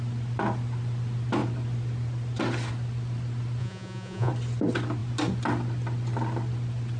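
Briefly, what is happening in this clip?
Irregular light taps and knocks of a cat batting at a dangling mouse toy in and against a cardboard cat house.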